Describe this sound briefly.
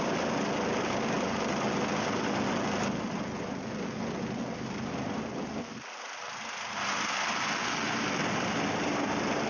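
Rescue helicopter hovering close by during a winch operation.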